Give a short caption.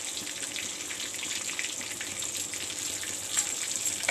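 Oil and butter sizzling in a black iron wok with bay leaves and whole spices frying in it: a steady crackling hiss.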